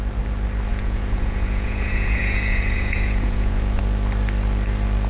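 Several faint, scattered clicks, typical of a computer mouse clicking, over a steady low electrical hum.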